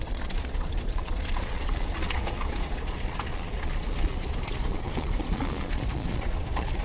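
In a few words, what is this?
water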